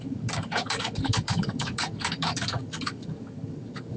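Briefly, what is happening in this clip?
Computer keyboard typing.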